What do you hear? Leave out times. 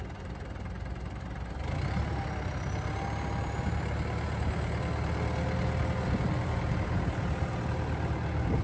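Massey Ferguson 491 tractor's diesel engine running steadily.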